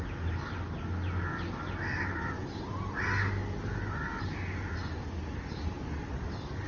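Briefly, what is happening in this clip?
Crows cawing over and over among other birds' shorter calls and chirps.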